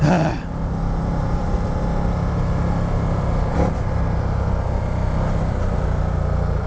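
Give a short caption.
Ducati Multistrada 1200's Testastretta L-twin engine running in third gear under way, with wind and road noise.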